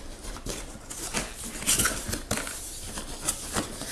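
Cardboard shipping box being cut along its end seam with a thin pointed tool, then the end flap pulled open: irregular scraping and tearing of cardboard with scattered clicks.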